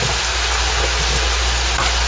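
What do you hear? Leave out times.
Mixed vegetables (broccoli, cauliflower, carrots) sizzling steadily in a pot, sautéing in their own released water with none added. Several sharp clicks and taps break in.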